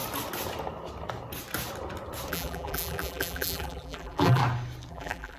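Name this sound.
spray bottle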